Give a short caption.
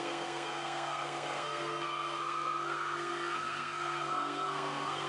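Corded jigsaw running steadily as it saws through a sheet of plywood along a straight line.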